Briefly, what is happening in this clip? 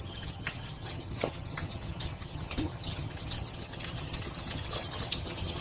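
Water poured from a watering can, pattering steadily onto bougainvillea leaves and the potting soil of a freshly repotted bonsai, over a steady low rumble.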